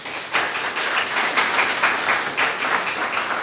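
A congregation applauding: many hands clapping together, starting at once and tapering off slightly near the end.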